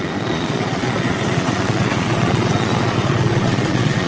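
A steady low engine hum under a constant outdoor background noise.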